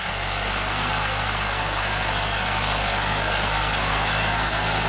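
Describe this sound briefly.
Tractor diesel engine running steadily as it pulls a rotary tiller through the soil.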